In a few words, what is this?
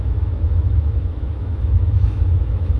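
rumble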